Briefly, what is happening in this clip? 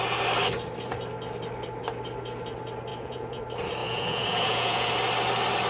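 Drill press motor running steadily while a 3/16-inch bit drills out holes in an aluminium hub-motor end cover to enlarge them for cooling.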